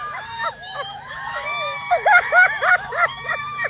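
Several women squealing and exclaiming in excitement, short rising-and-falling cries overlapping one another with few clear words; the bursts are busiest in the second half.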